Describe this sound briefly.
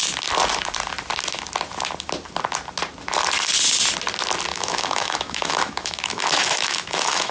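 Plastic snack bag stuffed with polyester fiberfill crinkling as it is squeezed and kneaded by hand, in repeated bursts of rustling. It is being squished to test whether it holds the right amount of stuffing.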